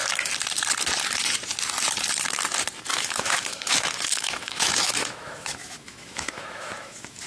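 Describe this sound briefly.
Foil hockey card pack being torn open and crinkled in the hands.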